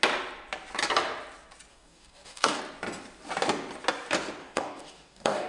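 Plastic casing parts of a stand-type air conditioner being knocked and pressed into place during reassembly: a series of sharp, irregular knocks and clacks, each with a brief ring.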